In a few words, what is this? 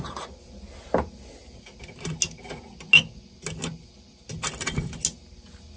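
power drill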